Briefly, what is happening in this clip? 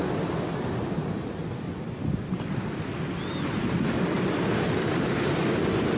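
Ocean surf washing onto a shore.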